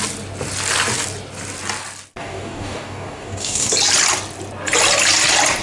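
Hands kneading minced meat in an enamel bowl; then, after a cut about two seconds in, water poured from a cup into a stainless steel bowl in two pours, the second the louder.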